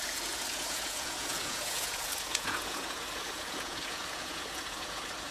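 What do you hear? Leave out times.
Steady rush of running water from a small stream flowing in.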